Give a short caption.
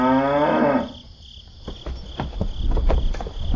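Cattle mooing: about five separate lowing calls, two short ones early.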